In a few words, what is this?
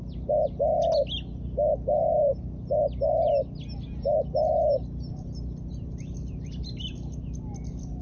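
dove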